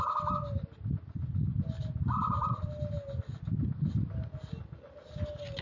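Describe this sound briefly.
Birds calling over and over.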